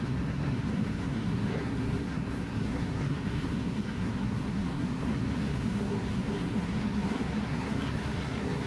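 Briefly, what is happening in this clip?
A heavy road-construction machine's engine running steadily.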